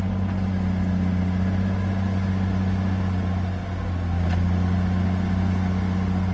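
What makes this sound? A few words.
bulldozer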